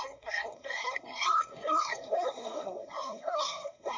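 Three-week-old Redbone Coonhound puppies whining and yipping: a string of short high calls that rise and fall in pitch, about two or three a second.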